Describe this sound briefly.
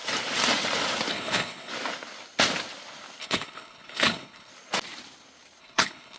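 Wild bamboo shoots being snapped off by hand.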